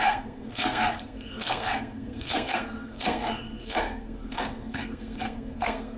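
Knife chopping a bunch of fresh cilantro and dill, in even strokes about two a second.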